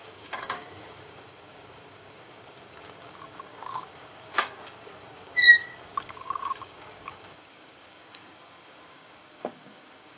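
Light handling sounds: scattered small knocks and clicks, with a short ringing clink just under a second in and a louder, brief ringing clink a little past the middle.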